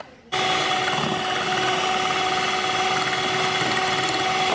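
Electric hand mixer switched on about half a second in and running at one steady speed, its twin beaters whirring through a frothy liquid in a stainless steel bowl.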